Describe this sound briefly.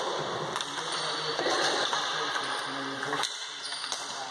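Ball hockey play in a large sports hall: sharp clacks of sticks striking the ball and the floor, with players' shouts carrying around the hall.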